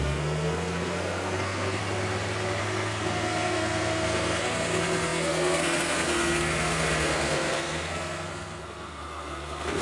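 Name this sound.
truck engine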